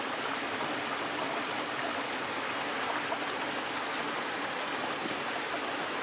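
Small waterfall cascading down a narrow rock chute into a pool: a steady rush of falling water.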